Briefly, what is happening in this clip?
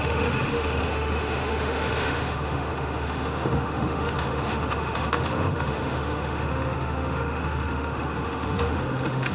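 A vehicle engine idling steadily, with a few light clicks and knocks now and then.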